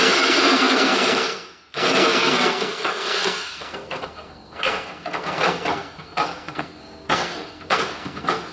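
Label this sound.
hole saw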